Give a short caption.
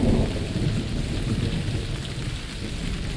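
Thunderstorm: steady rain with rolling thunder.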